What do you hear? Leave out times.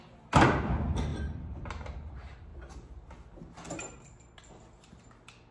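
Cordless drills running in long bursts, driving fasteners into wooden roof-deck boards, the motor pitch shifting under load during the longest run. Between runs there are clicks and knocks of tools being handled.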